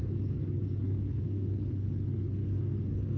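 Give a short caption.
Steady cabin drone of an ATR turboprop airliner in flight, the low hum of its propellers and engines heard from a window seat.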